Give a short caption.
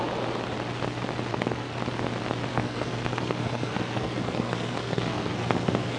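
Steady hiss with fine crackle and a low, constant hum: the surface noise of an old film soundtrack, running unbroken.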